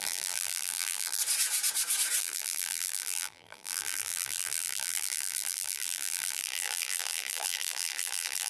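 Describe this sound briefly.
Hand sanding of steel block-plane parts clamped in a bench vise: sandpaper rubbed rapidly back and forth over the metal in long runs.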